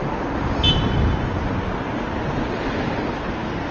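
Steady background noise of city street traffic, cars passing with a low rumble. A brief high-pitched chirp comes about a second in.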